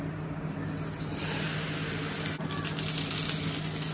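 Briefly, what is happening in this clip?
Pancake batter sizzling in hot oil in a non-stick frying pan.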